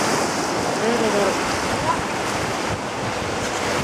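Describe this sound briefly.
River rapids rushing and splashing around a canoe as it runs through standing waves, with wind noise on the microphone.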